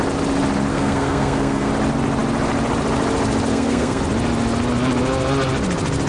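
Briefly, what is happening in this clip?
Helicopter running with a steady drone.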